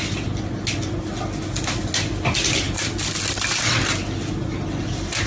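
Aluminium foil crinkling and crackling in irregular spells as a cat paws at it, loudest about three and a half seconds in, over a steady low hum.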